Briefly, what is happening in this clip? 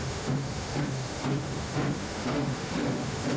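Exhaust of K-28 class 2-8-2 steam locomotive no. 473, heard from the cab: a steady, even run of exhaust beats with a constant hiss of steam as the engine works along the line.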